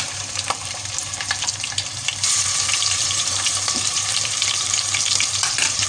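Garlic paste sizzling in hot oil in a steel pot, with scattered pops and clicks. The sizzle gets louder about two and a half seconds in.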